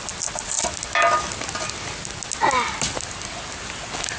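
Freshly lit campfire of thin, still-moist sticks crackling with irregular sharp pops and snaps.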